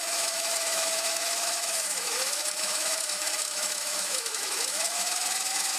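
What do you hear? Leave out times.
Motor of a 3D-printed RC boat outboard running on the bench, spinning its plastic bevel-gear drivetrain with a steady whine over a rasping whir.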